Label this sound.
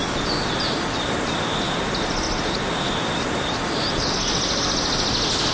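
songbird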